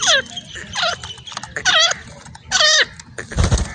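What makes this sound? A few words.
francolin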